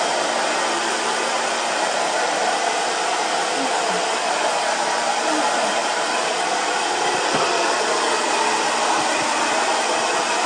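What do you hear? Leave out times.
A hair dryer blowing steadily.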